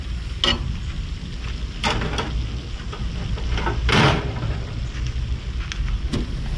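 London broil steak laid on a hot charcoal grill grate to sear, sizzling as it hits the metal, among a few sharp clicks of metal tongs. The loudest, longest sizzle comes about four seconds in.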